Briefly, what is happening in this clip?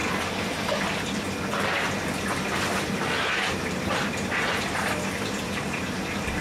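Aquarium water bubbling and trickling steadily from a stream of air bubbles, over a low steady hum.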